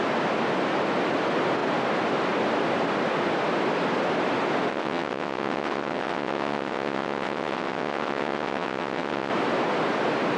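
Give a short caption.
Steady hiss of an FM receiver tuned to 145.800 MHz with the squelch open and no signal on it: plain radio static, with no SSTV tones coming through.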